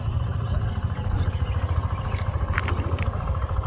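Wind buffeting the phone's microphone, an uneven low rumble, with a short cluster of clicks about three seconds in.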